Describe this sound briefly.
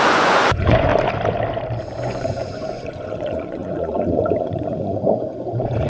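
Water around scuba cave divers: underwater bubbling and gurgling.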